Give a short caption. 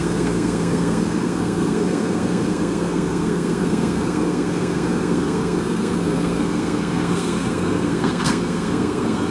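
JCB backhoe loader's diesel engine running steadily as the backhoe arm digs, a constant low drone.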